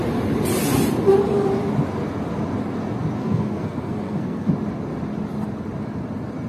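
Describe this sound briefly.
Regional diesel multiple unit running in along the platform: engine and wheels on the rails grow louder as it comes close.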